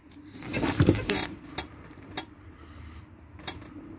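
Vivaro/Trafic van's brake pedal being pressed to push fluid into the clutch hydraulics for bleeding: a clunk and rattle about a second in, then a few light clicks.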